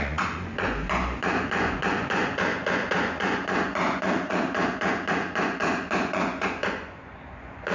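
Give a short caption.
Small hammer tapping a tap-down punch against a car's sheet-metal roof in paintless dent repair, knocking the panel smooth.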